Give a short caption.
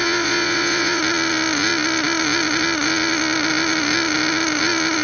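OS Max R21 3.5 cc two-stroke nitro engine in an RC car running steadily during its break-in, on the very rich factory carburettor setting.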